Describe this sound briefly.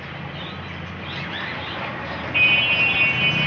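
Steady low rumble of traffic under general street noise, with faint chirps from a cage of Java finches.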